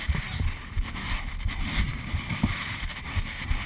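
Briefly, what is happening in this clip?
Wind and movement rumble on a head-mounted camera's microphone, worn by a performer swinging on a bungee cord.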